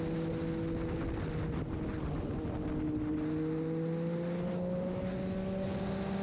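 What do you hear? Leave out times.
Yamaha MT-09's inline-three engine running at highway speed, its note steady between a few steps up and down in pitch, with a heavy rush of wind noise underneath.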